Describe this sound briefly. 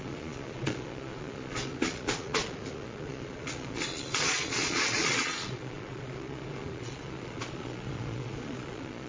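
Bakery work noise: scattered knocks and clatter of tools over a steady low machine hum.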